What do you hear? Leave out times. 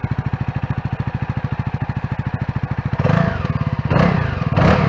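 CFMoto 300SS single-cylinder engine idling loud and steady through a Yoshimura GP-Force exhaust.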